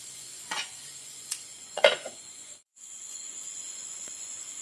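A metal ladle knocks against the kadai twice, the second knock, about two seconds in, the loudest. After a brief cut, oil fries steadily, with a constant high-pitched trill over it.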